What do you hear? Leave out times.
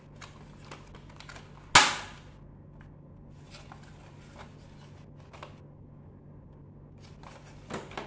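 Hard plastic toy dollhouse parts being handled, a scatter of sharp clicks and knocks as the pieces are turned over, tapped and set down.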